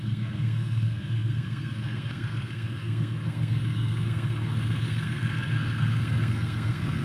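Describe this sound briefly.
Diesel-electric locomotive hauling a container freight train, its engine running with a steady low hum that grows louder as it approaches.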